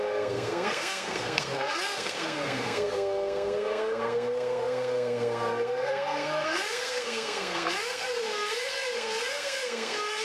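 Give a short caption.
Ferrari 360 Modena's V8 being revved while standing still.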